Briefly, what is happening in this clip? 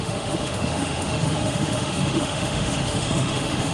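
Spring water trickling and splashing over rock at a steady level.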